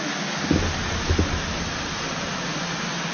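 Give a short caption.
Steady whooshing, machine-like background noise, with a few light knocks scattered through it.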